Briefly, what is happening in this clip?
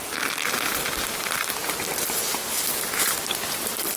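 Footsteps and clothing rustling through dry forest undergrowth, with twigs crunching underfoot and two sharp snaps.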